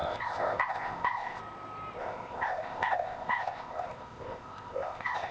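A dog barking: short barks in two runs of three, then one more near the end.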